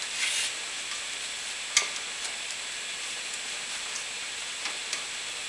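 A few scattered sharp metal clicks and taps over steady background hiss, the loudest about one and a half seconds in: a socket and extension being set into a HeliCoil thread insert in an aluminum plate in a vise, to break off the insert's tang.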